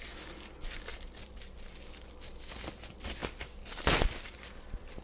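Bubble wrap crinkling and crackling as it is pulled and unwound from a clear glass swing-top bottle, with a sharper crackle about four seconds in.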